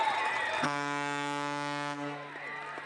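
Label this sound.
horn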